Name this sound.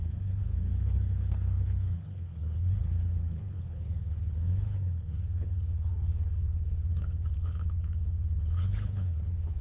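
jeep engine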